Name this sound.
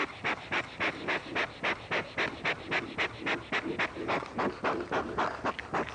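bee smoker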